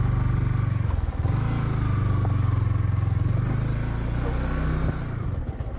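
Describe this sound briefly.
Sports motorcycle engine pulsing at low revs.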